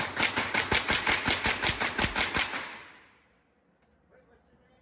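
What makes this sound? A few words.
rifle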